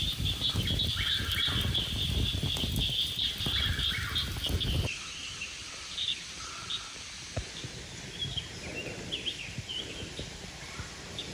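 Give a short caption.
Night chorus of frogs calling, a dense, fast high trill held without a break, with a low rumble beneath it in its later part.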